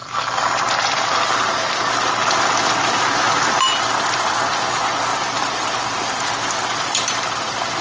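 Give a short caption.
Hot sugar caramel sizzling and bubbling in a nonstick pan as cream is stirred in with a silicone spatula, with a few sharp clicks and a short clatter of utensils against the pan.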